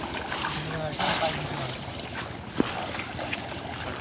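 Water sloshing and splashing as people wade through a shallow muddy pond and plunge bamboo polo fish traps into it, with a louder splash about a second in and a sharp click just before three seconds.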